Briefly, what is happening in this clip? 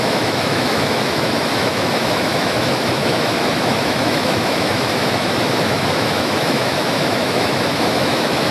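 Waterfall: white water crashing steadily over rocks and tree roots in a constant, loud rush.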